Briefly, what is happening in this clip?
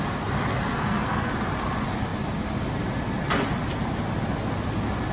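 Battery-electric Haulotte Star 20 vertical mast lift driving at its fast drive speed: a steady motor hum with small wheels rolling on concrete. A few sharp knocks and a couple of swells of scuffing noise come through along the way.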